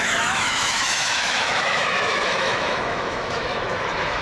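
Radio-controlled turbine-powered model jet making a fast low pass: a jet whine and rush that slides down in pitch as it goes by, loudest about a second or two in, then easing off.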